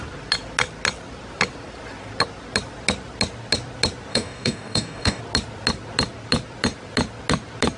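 Back of a small axe hammering a U-shaped steel wire pin into sandy ground, metal on metal with a short ring to each blow. A few spaced blows, then a steady run of about three taps a second.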